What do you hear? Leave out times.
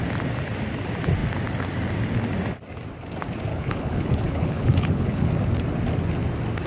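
Steady rain falling.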